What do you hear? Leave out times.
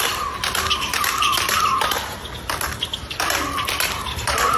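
Speedball rackets striking the tethered ball in a fast doubles rally.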